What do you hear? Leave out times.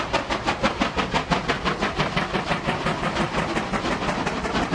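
Two NSW C38 class two-cylinder 4-6-2 steam locomotives, 3801 and 3830, double-heading and working hard uphill. Their exhausts make a rapid, even beat that carries on as they approach and pass.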